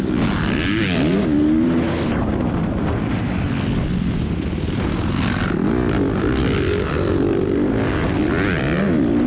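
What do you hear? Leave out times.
450-class motocross bike engine revving up and falling back again and again as the rider accelerates, shifts and brakes around a dirt track, heard from a helmet-mounted camera.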